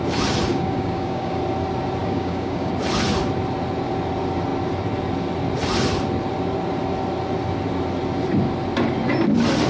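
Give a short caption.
Mimaki 3042 HG UV-LED flatbed printer printing.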